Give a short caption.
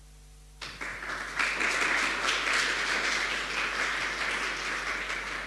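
A small seated audience applauding.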